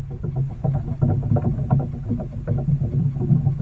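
Trail-camera recording of river otters on a wooden dock: a steady low hum under many small, irregular knocks and scuffs as the otters roll, rub and slide on the boards.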